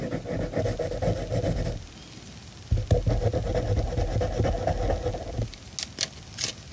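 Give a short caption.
Wax twist crayons scratching back and forth on paper as an area is coloured in, pressed hard, in three spells with short pauses between them.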